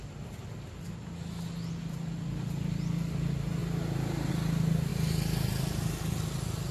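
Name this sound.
vehicle engine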